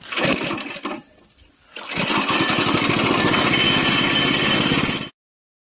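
Small gasoline engine of a Woodland Mills HM122 bandsaw mill, with a brief burst of noise about half a second in, then running steadily and loudly from about one and a half seconds in. The sound cuts off suddenly near the end.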